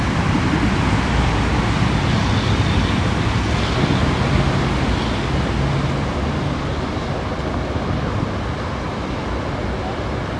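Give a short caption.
Steady outdoor rumble of road traffic, with wind on the microphone.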